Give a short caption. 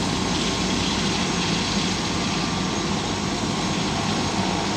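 Turbine helicopter running on the ground, a steady whine over an even rushing noise.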